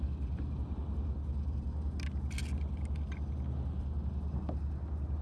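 Steady low rumble of a fishing kayak out on open water, with a few brief sharp clicks and rattles of gear a little over one and a half seconds in.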